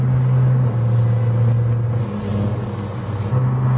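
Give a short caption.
Stepper motors of a CNC hot-wire foam cutter driving its lead screws while the wire cuts through polystyrene foam.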